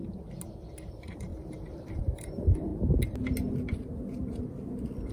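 Scattered light metallic clicks and taps from aluminium-finned CPU cooler heat sinks and a small screwdriver being handled, over a steady low rumble.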